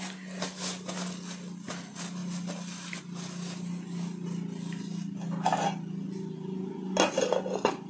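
Paper tissue rustling as it is pressed to the mouth, then a few sharp clinks near the end as the glass lid of the electric cooking pot is handled and set down, over a steady low hum.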